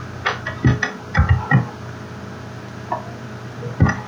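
Clicks of a computer mouse and keyboard: about six in quick succession in the first two seconds, then two more spaced out later.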